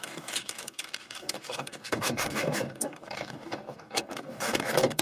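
Hands handling a black power cable and fitting it at a bus bar's terminal studs: rubbing, scraping and a run of small irregular clicks, busiest about four to five seconds in.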